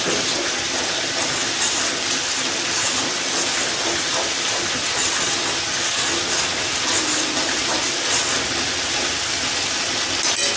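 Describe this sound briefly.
Vegetable curry frying and sizzling in oil in a pan on a gas stove while a spatula stirs it, with small scrapes and taps.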